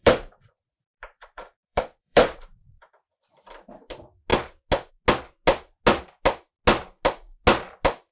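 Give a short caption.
Claw hammer tapping a small metal setting tool to drive threaded inserts sub-flush into a plywood panel: sharp metallic taps, some leaving a short high ring. A few scattered strikes come first.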